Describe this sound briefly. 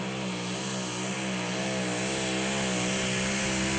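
Supercharged engine of a 6,200 lb two-wheel-drive pulling truck at full throttle, dragging the sled.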